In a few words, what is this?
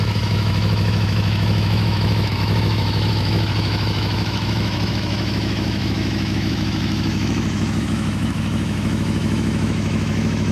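motorcycle engine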